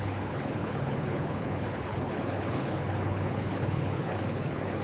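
Steady low hum over a constant rush of background noise.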